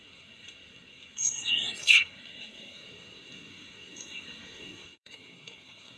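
An otter giving a quick run of loud, high-pitched squeaking chirps that swoop up and down, about one and a half seconds in, as a crab is held out to it. A fainter single chirp follows a couple of seconds later, over a steady high hiss.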